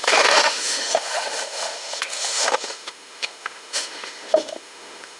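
Rustling and light clicks of a paper coffee cup being handled, with a rustle in the first second and one sharp knock about four and a half seconds in.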